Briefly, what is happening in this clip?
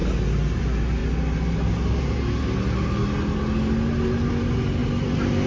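Racing motorcycle engine under hard acceleration.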